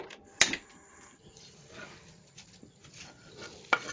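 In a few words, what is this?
knife chopping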